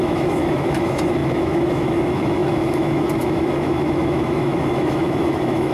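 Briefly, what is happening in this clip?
Steady cabin noise of a Boeing 737-800 in flight, heard beside the wing: the CFM56-7B turbofan engines running with a constant low hum under the rush of air past the fuselage.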